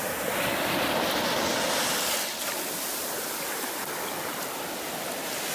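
Small sea waves washing up a sandy shore, the foam fizzing. The wash is louder for the first couple of seconds, then eases off.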